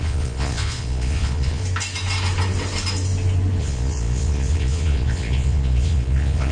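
Metal cooking utensils clinking and scraping against a large aluminium cooking pot, a cluster of clinks about one and a half to two and a half seconds in. A steady low hum runs underneath.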